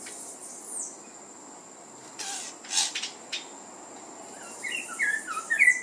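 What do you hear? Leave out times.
Small bird attacking its reflection in a car's side window.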